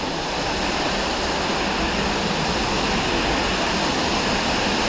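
A waterfall plunging close by: a loud, steady rush of falling and splashing water.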